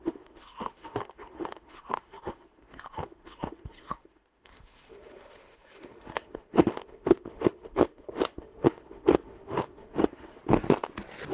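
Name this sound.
ice chewing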